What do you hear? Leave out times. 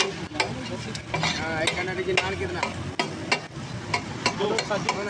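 A metal spatula clinking and scraping on a large iron tawa, in quick irregular strokes, over the steady sizzle of eggs frying in oil on the griddle.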